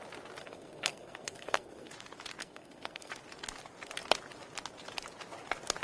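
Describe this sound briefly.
Wood fire crackling in an open fireplace: irregular sharp pops and snaps over a soft, steady rustle of burning logs.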